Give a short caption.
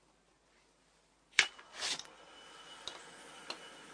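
Light clicks of steel pliers being handled.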